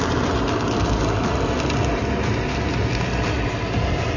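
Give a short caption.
Steady fish-market background noise: a low rumble with scattered clicks and crackles.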